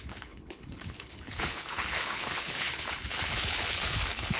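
Plastic bags of diamond-painting drills crinkling as a strip of them is handled, starting about one and a half seconds in and growing louder.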